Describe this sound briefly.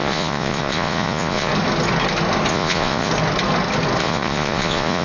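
Motor-driven machine running steadily, with a continuous rattle of small clicks over its hum.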